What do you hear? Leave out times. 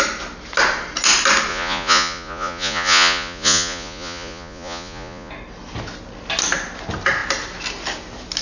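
Hand tools clicking and clinking against metal in irregular sharp strikes, some ringing briefly, as a seized bolt is worked loose from the transmission case.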